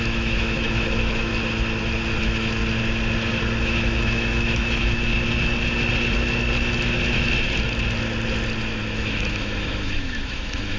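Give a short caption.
Motorcycle engine running at a steady cruise under a constant low rush of wind, with a steady high whine alongside.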